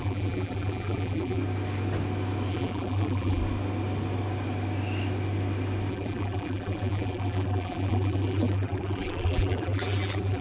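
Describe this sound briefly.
Steady low hum of a motor or fan running, with a few light clicks and knocks from wooden parts being handled.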